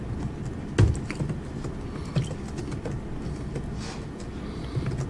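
Keystrokes on a computer keyboard, sparse and faint, with one sharper, louder key click about a second in.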